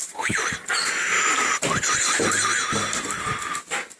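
A dog whining in a high, wavering pitch, with short rising yelps in the first half and a long quavering whine from about halfway until near the end.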